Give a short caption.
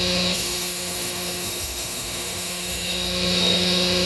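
Table saw running with a steady hum and high whine while a pine board is fed through the blade, the cutting louder in a few short stretches.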